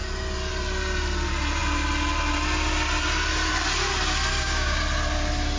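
Motors and propellers of a 10-inch FPV quadcopter (Foxeer Black Hornet 3210 900KV motors) whining as it comes in to land. The whine grows louder over the first few seconds, its pitch sagging slightly, then cuts off suddenly near the end as the motors stop after touchdown.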